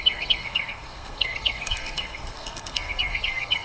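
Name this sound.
throwing knife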